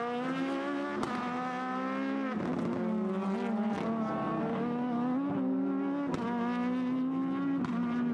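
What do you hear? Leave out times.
Renault Clio Super1600 rally car's high-revving 1.6-litre four-cylinder engine, driven hard. The engine note climbs, drops and climbs again over and over as the car accelerates, shifts and brakes through the corners.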